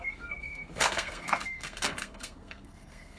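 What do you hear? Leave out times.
Scattered knocks and taps of a wooden door frame being handled and fitted against a wooden coop frame.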